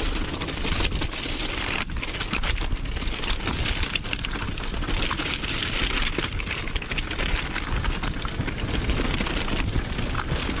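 Transition TR500 downhill mountain bike ridden over loose shale scree: tyres crunching and clattering on the rocks and the bike rattling, a dense steady crackle of many small impacts.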